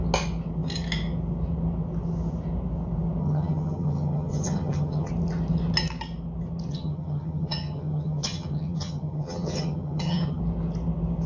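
Spoon and fork clinking against a plate and a ceramic soup ladle knocking against a bowl, in scattered light clinks, over a steady low hum.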